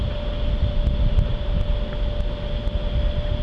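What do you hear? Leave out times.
Norfolk Southern intermodal freight train approaching and passing close by: its diesel locomotives run with a steady rumble and a steady tone.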